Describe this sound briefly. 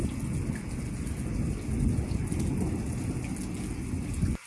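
Thunderstorm.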